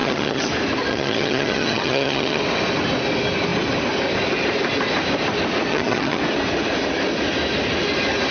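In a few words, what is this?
freight train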